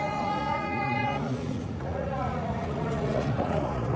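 A single steady horn blast lasting about a second and a half, followed by motorcycle engines revving and rising and falling in pitch.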